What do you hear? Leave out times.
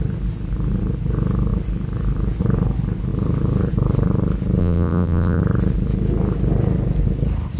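Domestic cat purring steadily while being stroked under the chin.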